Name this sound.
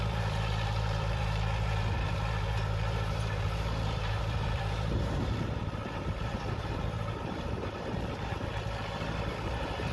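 tractor engine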